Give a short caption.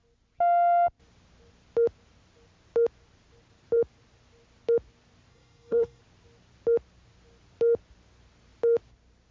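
Videotape leader tones.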